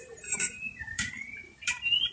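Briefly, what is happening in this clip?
Sword blade striking a home-made practice dummy during parry-and-riposte drills: about half a dozen short, sharp taps.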